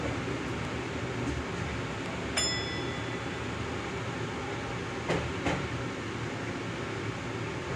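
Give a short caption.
Nagoya Tsurumai Line subway train running along the track, heard from inside at the front of the train: a steady low rumble with a few wheel clacks over rail joints.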